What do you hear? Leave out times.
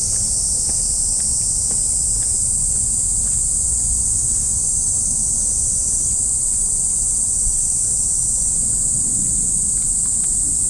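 Steady high-pitched insect chorus that runs without a break, over a low rumble of wind on the microphone.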